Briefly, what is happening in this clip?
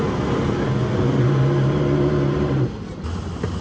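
Tata 2518 truck's diesel engine revving hard under load as the truck, rear wheels sunk in a mud pothole, strains to drive out.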